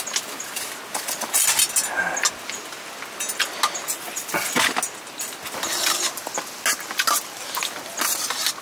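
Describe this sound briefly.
Metal cooking pots and utensils clinking and scraping, many short irregular knocks and scrapes.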